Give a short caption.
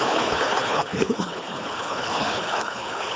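Underground cave stream rushing and churning over rocks: a steady, unbroken rush of water.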